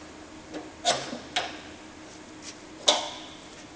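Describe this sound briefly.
Retaining rings being pressed onto the rod-lever pins of a sheet-metal damper linkage with a push tool: about six short, sharp metallic clicks.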